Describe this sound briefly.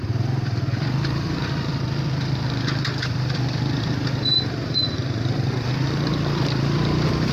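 Small motorcycle engine running, its pitch stepping up and down as it rides.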